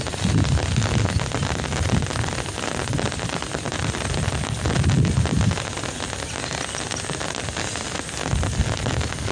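Rain falling, with many sharp drop impacts close to the microphone over a steady hiss.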